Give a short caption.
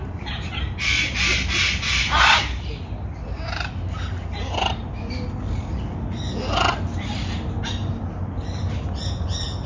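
Parrots squawking in the aviaries: harsh calls here and there.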